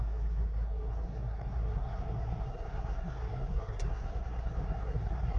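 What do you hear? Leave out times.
Steady low rumble inside the cab of an electric-converted Puch Pinzgauer climbing uphill in third gear, with a faint whine from the transmission slowly rising in pitch. The electric motor itself is not heard.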